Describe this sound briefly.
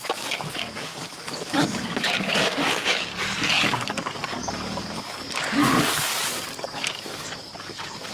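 A group of hungry sows squealing and grunting over and over in excitement at feeding time.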